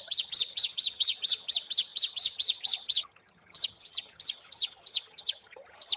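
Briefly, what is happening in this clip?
Female bar-winged prinia (ciblek) calling to draw a male.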